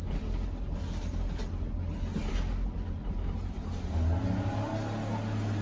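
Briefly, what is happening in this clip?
Cabin noise of a moving Pacer railbus: a steady low rumble from the underfloor diesel and the wheels on the track.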